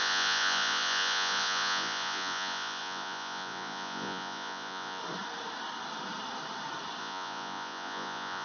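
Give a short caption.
Steam hissing steadily from GWR 2-6-2T prairie tank locomotive 4555, swelling and easing a little.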